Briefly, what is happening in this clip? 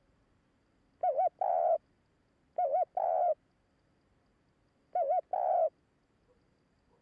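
Spotted dove cooing.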